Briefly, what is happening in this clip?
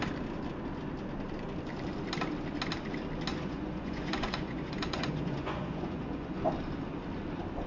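Onboard running sound of a Hino PDG-KV234N2 (Blue Ribbon II) city bus: the diesel engine drones steadily, its pitch shifting as the bus changes speed. Several short bursts of rapid rattling clatter come through.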